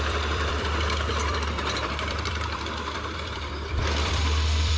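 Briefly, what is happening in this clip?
Small Mitsubishi crawler bulldozer's diesel engine running as the dozer pushes soil, a steady low drone with a rough rattling layer that swells and eases as it works.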